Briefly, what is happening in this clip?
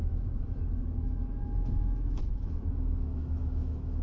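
Scania Citywide 12LF CNG city bus heard from inside the cabin while driving: a steady low engine and road rumble with a drivetrain whine that climbs slowly in pitch.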